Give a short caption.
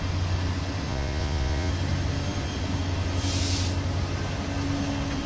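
CN diesel freight locomotives' air horn blowing three blasts at a grade crossing.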